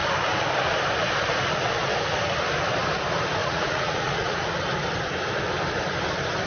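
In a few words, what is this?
ocean waves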